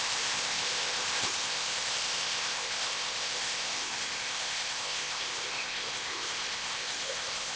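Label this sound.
frying pan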